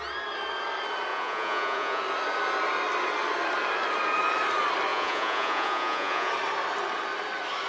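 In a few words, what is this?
crowd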